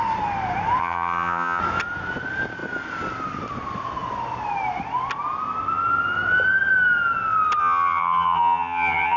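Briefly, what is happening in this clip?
Fire engine siren on a wail.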